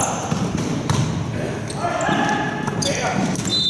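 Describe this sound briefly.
Basketball bouncing on an indoor court amid players' shouted calls, echoing in a large sports hall.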